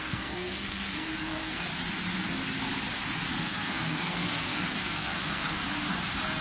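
Water splashing and rushing steadily into a pond, an even, unbroken wash of noise.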